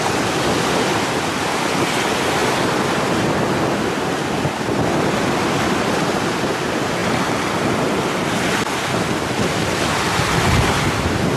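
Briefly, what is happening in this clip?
Sea surf breaking and washing in steadily, with wind buffeting the microphone.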